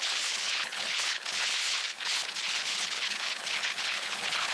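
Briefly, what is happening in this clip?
Wind and road noise on a bike-mounted camera, heard as a dense, high crackling hiss with almost no low rumble.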